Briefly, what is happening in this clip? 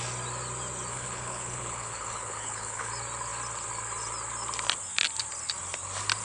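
A steady, high-pitched insect drone.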